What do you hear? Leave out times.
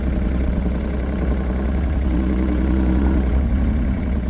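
John Deere mini excavator's diesel engine running under load while the bucket digs and dumps dirt, with steady tones from the machine shifting as the arm works.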